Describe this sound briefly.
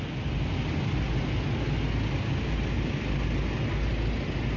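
Steady road traffic noise, with the low engine rumble of a minibus and cars moving slowly past close by.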